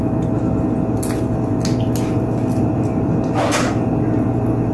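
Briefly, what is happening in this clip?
Cooked shrimp being peeled by hand: soft, scattered clicks and crackles of shell pulling away.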